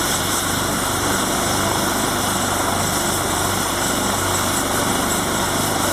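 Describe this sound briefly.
AgustaWestland AW139 helicopter ground-running on its twin turboshaft engines with the main rotor turning: a steady turbine whine and rotor noise at an even level.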